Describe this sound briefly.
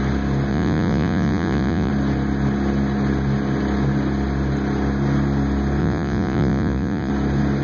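Small outboard motor running steadily at speed under load, towing a canoe, over the rush of the boat's wake.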